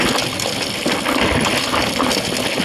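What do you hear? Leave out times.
Mountain bike ridden over rocky dirt singletrack: the tyres crunch over gravel and stones, and the bike clatters and rattles over the bumps in an uneven stream of small knocks.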